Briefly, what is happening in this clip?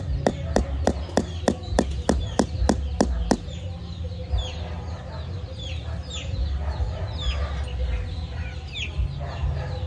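Hammer tapping a small nail into the base of a glazed ceramic pot to punch a drainage hole.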